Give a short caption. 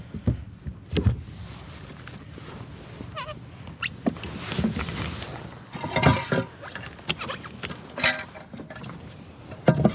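Irregular knocks, clunks and rattles of gear being handled in a plastic fishing kayak, with a few short squeaks.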